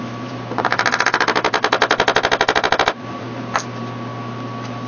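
A fast, even run of sharp taps, about a dozen a second for a little over two seconds, starting about a second in, as tiny wooden inlay pieces are knocked down into their recesses. A faint steady hum lies under the rest, with one lone click after the taps stop.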